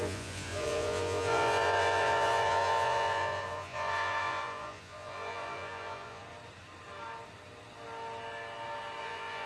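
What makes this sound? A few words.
train horn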